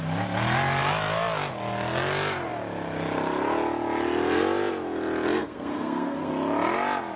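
A Formula Offroad hill-climb car's engine revving hard under load as the car claws up a steep sand slope. Its pitch surges up and falls back several times and drops briefly near the end.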